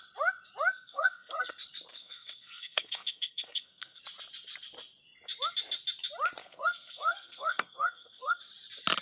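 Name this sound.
frog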